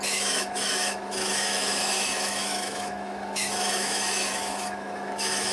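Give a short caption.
Wood lathe motor humming steadily while a turning chisel scrapes and cuts the spinning karin (Chinese quince) wood knob blank, a rough scraping noise in many quick, uneven strokes.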